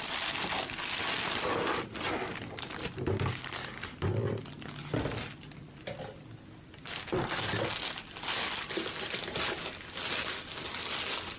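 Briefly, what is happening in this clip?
Thin plastic bag crinkling and rustling as it is pulled off a boxed portable stove, with several dull knocks as the unit is handled.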